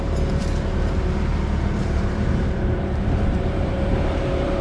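Telehandler's engine running steadily: a constant low rumble with a steady hum over it.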